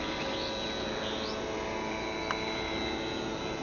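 Electric motor and propeller of a large foam RC power glider running at steady throttle in flight, a steady whine with a couple of faint clicks.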